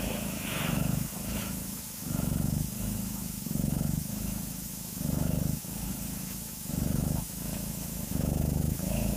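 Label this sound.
cat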